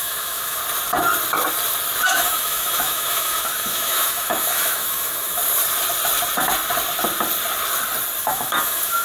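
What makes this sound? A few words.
frying food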